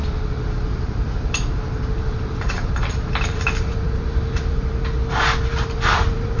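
Timing chains and sprockets of a 3.7-litre Jeep V6 clinking and rattling as they are worked off the front of the engine block by hand: a few sharp clinks, then two louder rattles near the end. A faint steady hum runs underneath.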